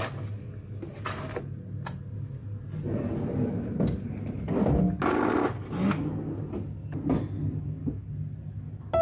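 Plastic knocks and clicks as a packed food tray is slid into a refrigerator's plastic freezer compartment and its flap is handled, with a longer scraping slide about five seconds in. A steady low hum runs underneath.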